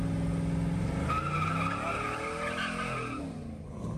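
Pickup truck engine running hard while the truck spins its tires. About a second in, a high tire squeal starts and lasts about two seconds, while the engine pitch swings up and down. The sound fades near the end.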